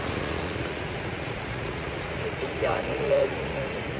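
A steady low background rumble, with a short burst of a person's voice about three seconds in.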